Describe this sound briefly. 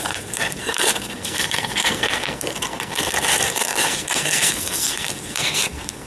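Small spring-loaded snips cutting thin fabric in many short snips, with the fabric rustling as it is handled.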